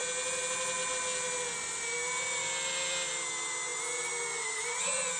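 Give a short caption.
DJI FPV drone's electric motors and propellers whining in flight, the pitch rising and falling with throttle changes.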